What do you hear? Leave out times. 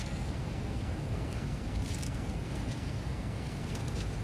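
Airbus A320 cabin noise in flight on descent: a steady low rumble of airflow and engines, with a faint steady hum above it and a few brief soft clicks.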